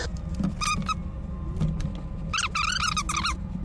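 High-pitched squeaking in two bouts: a short squeak about a second in, then a longer run of wavering, warbling squeaks lasting about a second near the end.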